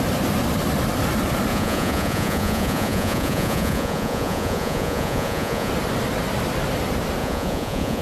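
Steady rushing of a waterfall, growing a little quieter and duller about four seconds in.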